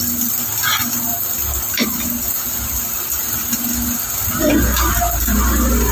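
Pancake frying in a pan with a steady sizzle, and a wooden spatula scraping and tapping against the pan, one sharp tap a little over one and a half seconds in. A low rumble joins for the last couple of seconds.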